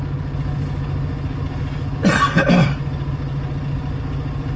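A vehicle's engine idles steadily, heard from inside the stopped vehicle. About two seconds in, someone inside gives a short double cough.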